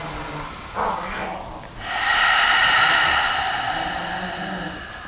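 A woman's slow, audible breathing during yogic breathing: a short in-breath a little over half a second in, then a long out-breath starting about two seconds in and fading away gradually.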